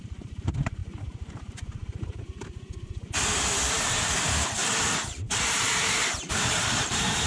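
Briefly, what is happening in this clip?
Handheld power tool working rust and old metal off the steel scuttle lip of a classic Mini.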